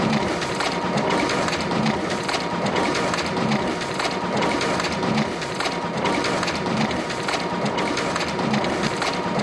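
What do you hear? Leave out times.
Office photocopier running, its paper-feed mechanism working in a regular repeating rhythm over a steady whine.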